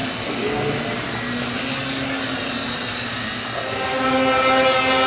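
Electric motor and propeller of a small indoor radio-controlled model airplane, a steady whine that gets louder about three and a half seconds in.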